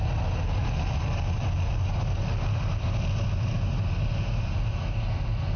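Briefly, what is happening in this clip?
Mirage Volcano eruption show: a loud, deep, steady rumble.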